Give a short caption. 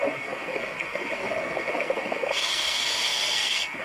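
Scuba diver breathing through a regulator underwater.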